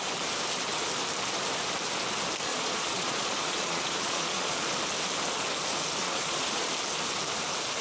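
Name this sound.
rain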